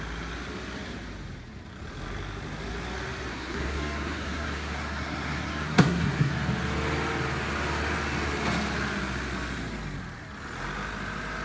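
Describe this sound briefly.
Kubota machine's engine running under varying load, its pitch rising and falling, with a few sharp knocks.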